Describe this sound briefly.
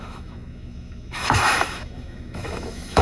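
Blister-carded action figures being handled and stood on a tabletop.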